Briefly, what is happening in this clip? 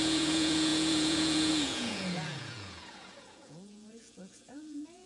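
Countertop blender puréeing a green smoothie.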